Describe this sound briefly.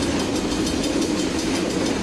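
Container wagons of a freight train rolling past on the rails, a steady noise of wheels on track.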